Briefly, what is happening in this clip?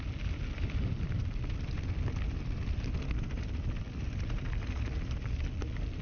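Mountain bike riding downhill: wind buffeting the action camera's microphone as a steady low rumble, with tyres crackling over a rough stony trail and many small clicks and rattles from the bike.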